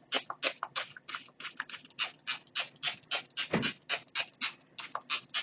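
Trigger spray bottle spritzing water in a fast, even run of short faint hisses, about four squirts a second, wetting a marker-coloured coffee filter so the ink spreads.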